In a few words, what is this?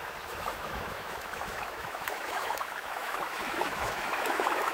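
waves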